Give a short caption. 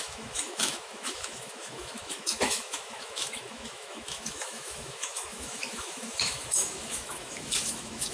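Chopsticks and a ceramic spoon clicking and clinking against a ceramic bowl of noodle soup as noodles are lifted out, in scattered light taps.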